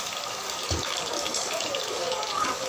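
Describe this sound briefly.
Hot cooking oil sizzling and crackling.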